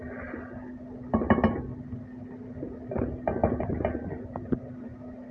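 Wooden spatula stirring thick cooked mash daal in an aluminium pot, knocking and scraping against the pot in a short flurry about one and a half seconds in and again for about two seconds from the three-second mark, over a steady low hum.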